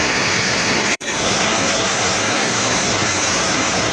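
Steady rushing of the flooded Chenab river in spate, fast muddy floodwater running high, with a brief cut-out about a second in.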